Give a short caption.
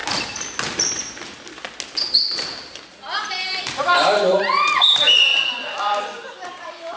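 A basketball game in a large, echoing gym: players calling out and shouting to each other over the ball bouncing on the court floor.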